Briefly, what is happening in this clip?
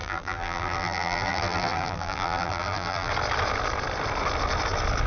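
Antenna tracker's pan servo and turntable whirring as it slews around.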